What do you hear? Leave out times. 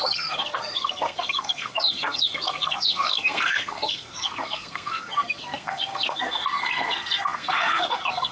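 A flock of native chickens, roosters and hens, clucking on and off while foraging. A few louder calls stand out.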